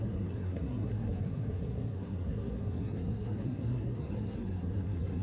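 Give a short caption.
Jet airliner heard from inside the cabin on its landing roll: a steady deep rumble of engines and wheels on the runway.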